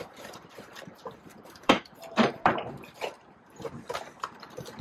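Crumpled brown kraft packing paper rustling and crackling as it is pushed into a cardboard box, in irregular bursts with a sharp crackle about two seconds in.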